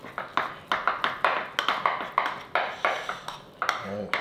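A spoon stirring thick cream of rice in a bowl, clinking and scraping against the bowl about four or five times a second. A short voiced sound comes near the end.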